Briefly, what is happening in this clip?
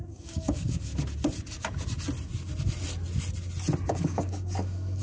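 Small detailing brush scrubbing degreaser over the plastic engine cover and parts in an engine bay, with scattered clicks as it knocks against the parts.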